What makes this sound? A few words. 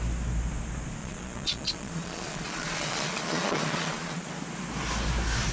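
cable car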